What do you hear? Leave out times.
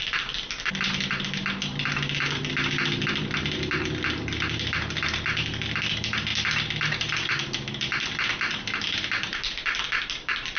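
Steady, fast typing on a custom mechanical keyboard with lubed SP-Star Meteor White switches on an aluminium plate, in a case with a polycarbonate bottom and DCS-profile keycaps: a dense run of keystroke clicks.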